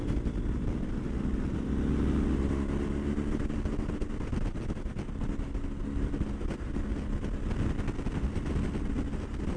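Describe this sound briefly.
BMW R1250 GS boxer-twin engine running on the move, its note rising and falling a few times, under a heavy rumble of wind on the microphone.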